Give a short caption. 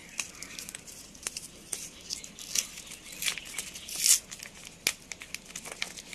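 Foil-lined paper seed packet being torn open and crinkled by hand: scattered crackles and rips.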